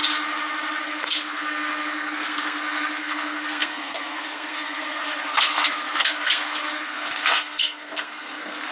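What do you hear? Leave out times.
Pencil scratching on a wooden board as lines are drawn along a metal ruler and square, with scattered clicks and taps as the metal tools are moved and set down on the wooden workbench. A steady low hum runs underneath.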